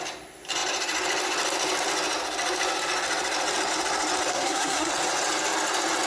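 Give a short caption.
Wood lathe running with a gouge cutting a spinning nargusta scoop blank that is mounted off-centre. The lathe hums steadily throughout, and the cutting comes in four passes.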